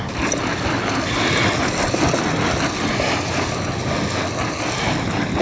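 Walk-behind broadcast spreader being pushed over grass with its hopper open, its wheels rolling and its spinner throwing fertilizer granules: a steady, even noise.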